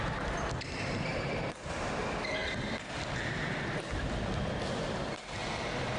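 Badminton rally: racket strings striking the shuttlecock as the players trade shots, six sharp hits roughly one every second, over a steady background hum of the hall.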